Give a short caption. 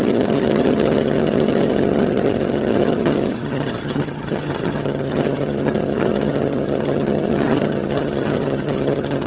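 Motor scooter engine running steadily at cruising speed, picked up through a helmet intercom mic that keeps out most of the wind noise.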